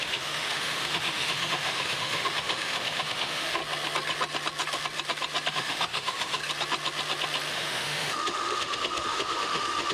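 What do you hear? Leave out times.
Scale-model stone crusher and conveyor belt running, their motors humming under a dense, fast rattle and crunching of small stones being carried and crushed.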